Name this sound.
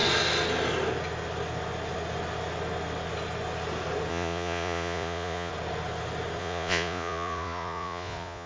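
wood lathe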